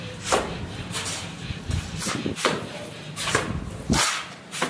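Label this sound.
trowel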